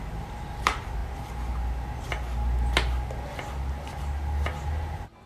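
Chef's knife slicing a red pepper into strips on a wooden cutting board: several sharp, irregular taps of the blade striking the board, over a faint low hum. The sound drops away just before the end.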